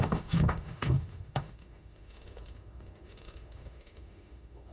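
Kitten scrambling and tussling inside a cardboard box under a wire-grid lid: a quick run of knocks, thumps and rattles in the first second and a half, then a few softer scratching scuffs against the cardboard.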